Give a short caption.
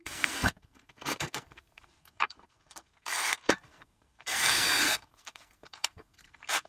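Handheld power drill running in about eight short bursts.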